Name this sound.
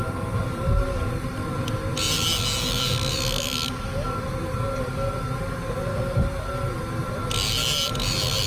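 fishing reel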